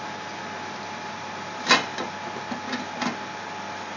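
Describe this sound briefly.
Covered aluminium pot simmering on a gas hob.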